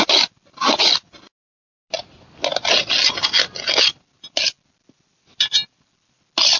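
Knife cutting raw onion on a steel plate: short crisp crunching strokes, with a quick run of them about two and a half seconds in, then single strokes about a second apart.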